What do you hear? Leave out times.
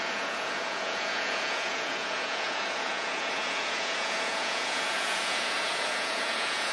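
Boeing 767 jet engines running at idle.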